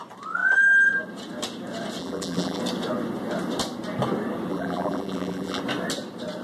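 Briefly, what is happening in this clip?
Dog chewing and crunching dry kibble picked up off a tile floor, with small clicks of pellets on the tiles.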